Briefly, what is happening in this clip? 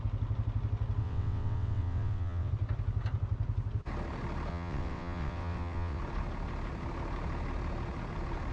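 Farm tractor engines running, across several abrupt cuts. First a John Deere tractor runs briefly while mowing.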